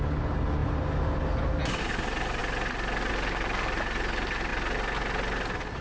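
Van engine idling steadily, heard first inside the cabin and then, after a sudden change in the sound a little over one and a half seconds in, from beside the open driver's door. The sound drops away near the end.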